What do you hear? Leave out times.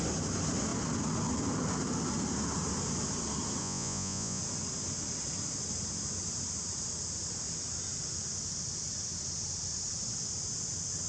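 Steady high-pitched insect chorus.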